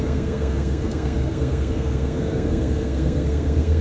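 Embraer EMB 120 Brasília's Pratt & Whitney PW118 turboprop engines running at low power during the ground roll after landing, heard from inside the cabin: a steady low drone with a steady hum over it, the low end swelling slightly near the end.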